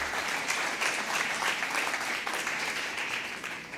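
Audience applauding, a dense clapping that tapers off near the end, with a brief low thump at the start.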